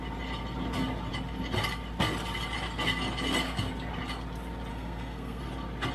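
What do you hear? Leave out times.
Kioti CK3510SE tractor's three-cylinder diesel running steadily under load while it drives a flail mower.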